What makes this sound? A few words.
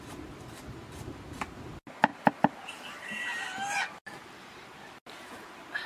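cleaver chopping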